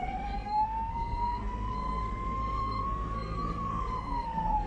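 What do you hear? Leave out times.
Ambulance siren wailing.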